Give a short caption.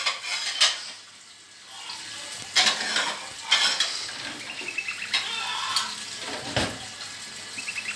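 Clicks, knocks and rattling of a wire birdcage and its food and water dishes, with a few short high chirps from a caged white-eared bulbul, two of them quick rapid runs.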